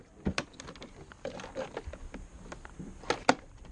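A few sharp clicks and light knocks at irregular intervals, the loudest pair about three and a half seconds in, of small hard objects being handled.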